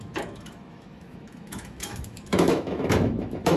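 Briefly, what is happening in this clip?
Husky locking pliers (vise grips) being unclamped from a freshly tack-welded sheet-metal panel: a series of sharp metallic snaps and clanks.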